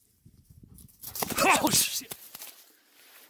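A Malinois's paws on grass as it runs in toward the handler, starting about half a second in, with a loud vocal call about halfway through.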